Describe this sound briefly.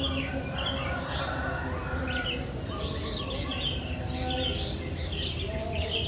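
Morning bird chorus: many small birds chirping over a steady high insect trill.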